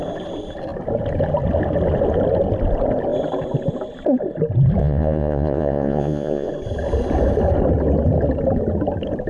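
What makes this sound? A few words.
scuba regulator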